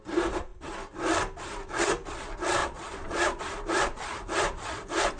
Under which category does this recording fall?
Sound effects > Other mechanisms, engines, machines